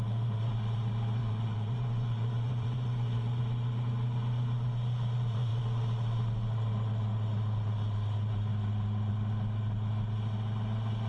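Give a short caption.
Suzuki Bandit 650's inline-four engine running steadily while riding at road speed, with wind and road noise.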